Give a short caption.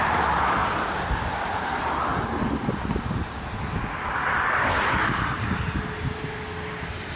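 Vehicles passing one at a time on a multi-lane highway, each swelling and fading with tyre noise over a steady traffic hum. There are about five passes, and the first carries a deep engine rumble.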